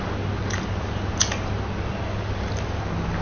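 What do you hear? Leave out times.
Close-miked eating: a person biting and chewing chicken leg pieces in masala curry with rice, with many short wet mouth clicks and smacks.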